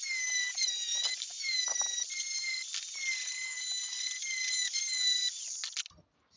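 Electric angle grinder with an abrasive disc grinding the edge of a steel blade: a loud, high-pitched whine whose pitch dips again and again as the disc is pressed into the metal. About five and a half seconds in it is switched off and winds down to a stop.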